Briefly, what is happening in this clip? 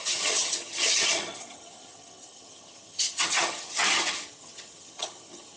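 A metal baking tray lined with foil is slid out of an oven with a scraping rustle.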